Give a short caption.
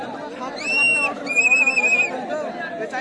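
Crowd chatter at a kabaddi match.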